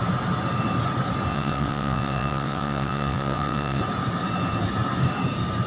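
NJ Transit ALP-46A electric locomotive standing at the platform with its equipment running: a steady low rumble with a constant high-pitched tone over it.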